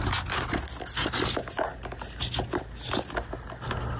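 Paper cash envelopes and banknotes being flipped through and handled in a clear plastic box: faint, irregular rustles and light clicks.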